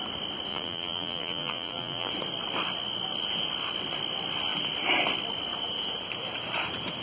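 Steady high-pitched shrilling of an insect chorus, several unbroken tones held evenly throughout, with a few faint ticks and a brief soft rustle about five seconds in.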